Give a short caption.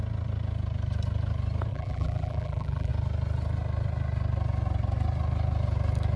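Mahindra Bolero 4x4 pickup's engine running steadily under load as it drags a tree stump on a chain through loose dirt.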